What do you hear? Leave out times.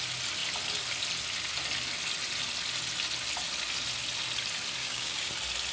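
Marinated chicken pieces sizzling steadily as they shallow-fry in hot oil in a frying pan, with a few faint clicks.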